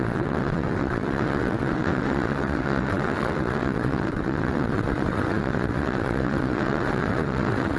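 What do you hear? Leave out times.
Steady rush of wind and road noise from a vehicle cruising at highway speed, picked up by a camera mounted on its hood; an even, dull roar with no separate events.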